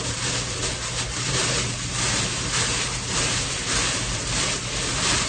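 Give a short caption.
Gloved hands rubbing and working hair colour treatment through long hair.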